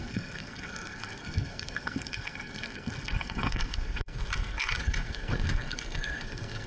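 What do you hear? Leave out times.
Underwater sound picked up by a camera beneath the surface: a steady low hiss and hum with faint scattered clicks.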